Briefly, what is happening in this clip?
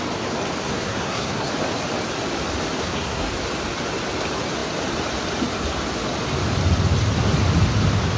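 Heavy downpour.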